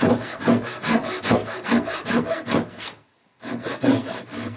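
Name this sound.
hand saw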